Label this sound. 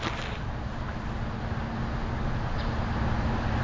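background noise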